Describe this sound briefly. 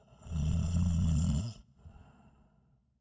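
A person snoring loudly.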